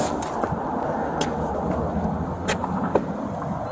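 Close rustling and a few sharp, separate clicks, like things being handled right at a body-worn camera, over a steady outdoor background hum. The clicks cluster in the first second, then come singly about once a second.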